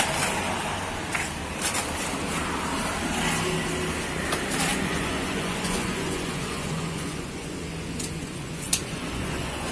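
Roadside traffic noise with a motor vehicle running nearby, giving a steady low hum through the middle of the stretch. A few light clicks sound over it, the loudest near the start and one late on.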